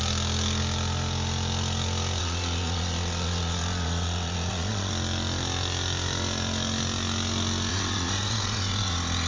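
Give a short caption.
Lifted Wheel Horse mud mower's 18 hp Vanguard V-twin engine, built with stiffer valve springs and advanced timing, running loud at a steady high speed in a mud bog.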